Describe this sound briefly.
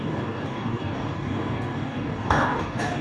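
Steady low hum with three sharp clinks of cups and metal being handled at an espresso machine.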